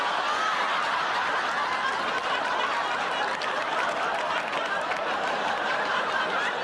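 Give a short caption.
Studio audience laughing steadily, many voices together.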